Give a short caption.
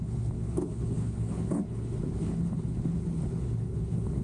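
Wind buffeting the microphone aboard a boat under way, a steady loud rumble with some hull and water noise mixed in.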